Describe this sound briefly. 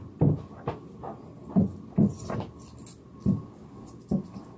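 Handling noise: scattered soft knocks and thumps close to the microphone.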